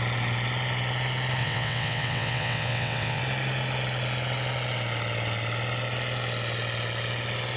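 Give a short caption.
Fiat 1300 DT tractor's six-cylinder diesel engine running steadily while ploughing, its sound sweeping slowly as the tractor moves past.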